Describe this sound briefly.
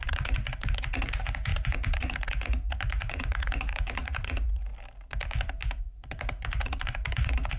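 Typing on a DrunkDeer A75 75% keyboard with linear-feeling Hall-effect magnetic switches, in a plastic case with a metal plate.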